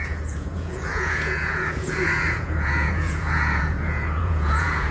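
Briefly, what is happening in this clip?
Crows cawing repeatedly in runs of short calls.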